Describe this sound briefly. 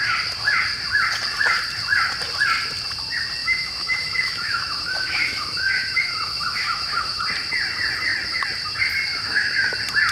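Forest ambience: many birds calling in a dense, quick, overlapping chatter.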